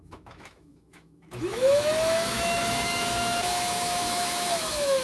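Upright bagless vacuum cleaner switched on about a second in, picking up wood shavings from carpet. Its motor whine rises quickly to a steady pitch over a loud rushing hiss, then starts to fall near the end as the motor slows. A few light knocks come before it starts.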